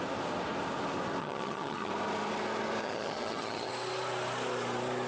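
Off-road race car's engine running steadily at speed on a muddy track, a constant drone over the hiss of tyres and spray.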